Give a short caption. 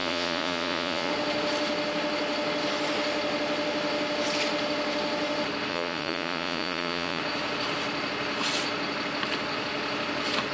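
DAF combination jet-vac tanker running steadily with a humming drone.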